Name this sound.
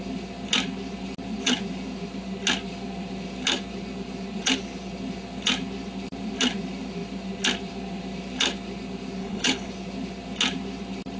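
clock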